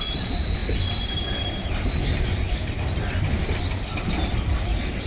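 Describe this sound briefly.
Container freight train wagons rolling over a concrete bridge: a steady low rumble of wheels on rail.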